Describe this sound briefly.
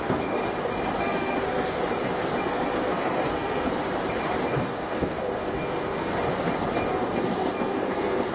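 R32 subway car running at speed, heard from inside the car.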